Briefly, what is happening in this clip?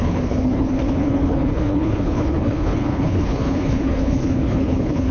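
Speedboat engine running steadily under way, with the rush of water and wind.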